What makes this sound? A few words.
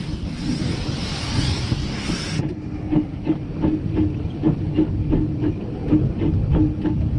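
steam locomotive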